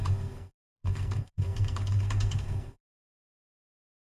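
Typing on a computer keyboard: quick runs of key clicks over a low hum, broken by two brief cut-outs to dead silence, and stopping sharply about three seconds in.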